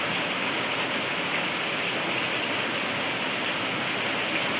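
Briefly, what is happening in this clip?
Heavy monsoon rain pouring down, a loud, steady, unbroken hiss of rain on roofs, cars and pavement.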